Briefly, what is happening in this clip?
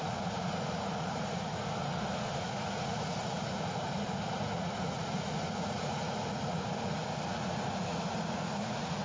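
Westland Sea King's twin Rolls-Royce Gnome turboshaft engines running on the ground with the rotors turning: a loud, steady turbine rush with a thin high whine that slowly creeps up in pitch.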